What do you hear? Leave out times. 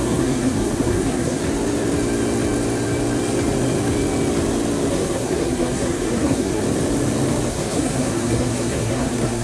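Cotton candy machine running: its spinning head gives a steady, unchanging hum.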